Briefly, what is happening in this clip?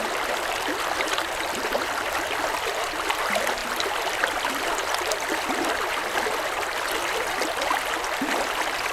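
Mountain stream of snowmelt water flowing over its bed: a steady rush of running water with fine splashing ticks, and no deep rumble.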